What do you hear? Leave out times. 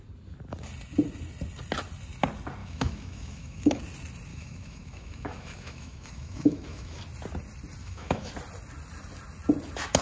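Wood fire crackling in a stove under a saj griddle, with scattered sharp pops over a steady hiss.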